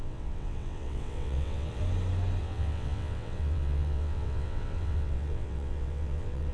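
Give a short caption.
Low, steady rumble of an idling motor vehicle at a standstill.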